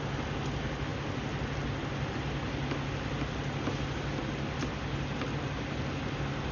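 Steady low engine hum and hiss of idling diesel trucks, with a few faint taps of a kitchen knife on a plastic cutting board as potatoes are diced.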